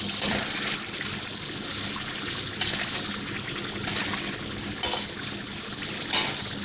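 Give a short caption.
Chicken curry sizzling steadily in hot oil in a karahi as yogurt is stirred in and fried into the masala.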